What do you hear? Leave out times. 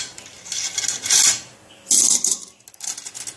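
Bangles clinking and jangling against one another and a stainless steel plate as they are lifted out one at a time on a knitting needle. The clinks come in irregular bursts with short pauses between them.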